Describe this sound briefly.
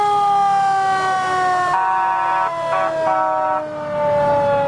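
Fire engine's mechanical siren winding down, one long slow falling wail.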